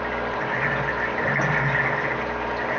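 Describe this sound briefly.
Aquarium equipment running in a room.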